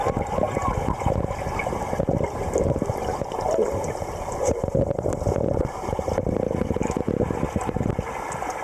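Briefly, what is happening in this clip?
Water rushing and gurgling in a large aquarium, a steady churning noise broken by frequent small knocks and bumps.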